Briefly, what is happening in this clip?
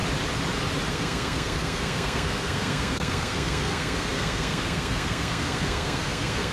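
Steady, even rush of stream water flowing through the jungle.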